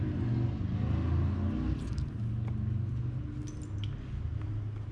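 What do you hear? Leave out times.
A steady low rumble runs throughout.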